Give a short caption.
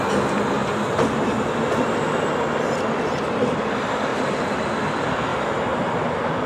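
Knoxville Locomotive Works switcher locomotive running as it moves a cut of boxcars at low speed, with the steel wheels rolling and clacking over the rail joints.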